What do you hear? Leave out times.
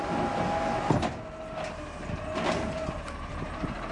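Automated side-loader garbage trucks working: diesel engines running with a whining hydraulic pump, the whine wavering and gliding up and down as the arm lifts and tips wheeled carts, with knocks and bangs from the carts and the arm.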